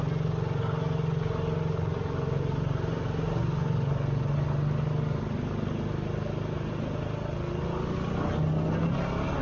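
Motorcycle engine running steadily at low riding speed, picking up briefly about eight and a half seconds in.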